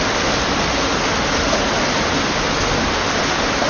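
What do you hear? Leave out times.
Steady rain falling: an even hiss of many drops, with small louder spatters now and then.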